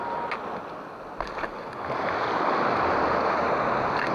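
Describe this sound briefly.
Sea waves washing against shoreline rocks.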